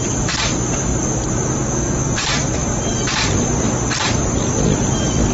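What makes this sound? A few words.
camera shutter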